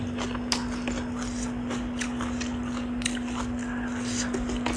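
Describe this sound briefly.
Close-up chewing and biting of a mouthful of tam sua, Isan pounded salad with rice noodles, eaten by hand, with scattered sharp crunchy clicks.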